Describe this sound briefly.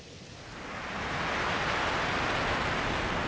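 Thunderstorm sound: low thunder rumbling that fades in and builds.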